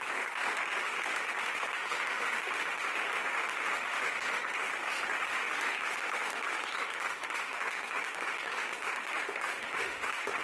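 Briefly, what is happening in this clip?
Audience applauding steadily, a dense patter of many hands clapping at an even level throughout.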